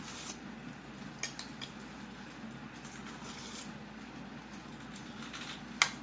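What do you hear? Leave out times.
Plate and utensils clinking during a meal: a few sharp clicks.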